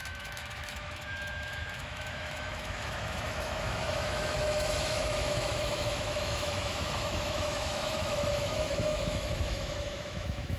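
Double-deck electric commuter train passing at speed: a rumble of wheels on rails that grows as it approaches, with a steady whine, and starts to fade near the end.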